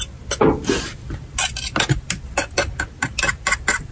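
A metal spoon clinking and scraping inside a small tin can of sauce: a run of light, irregular clicks that come faster in the second half.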